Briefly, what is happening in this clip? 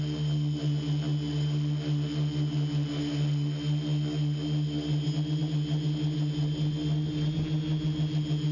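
Quadcopter's brushless motors and propellers running steadily, heard up close from the camera on board: a loud, even hum with a thin high whine above it, the pitch holding level as the drone hovers and drifts.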